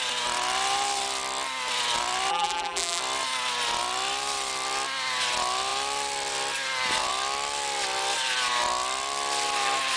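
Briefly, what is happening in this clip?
Handheld brush cutter's small engine running under load as it mows rice stalks.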